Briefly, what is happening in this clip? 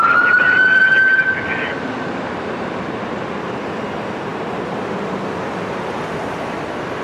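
Fire department rescue ambulance siren wailing: the pitch slowly falls, sweeps sharply back up and holds.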